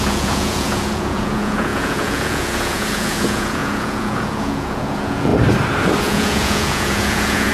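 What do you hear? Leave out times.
Wind buffeting the microphone over a steady low hum.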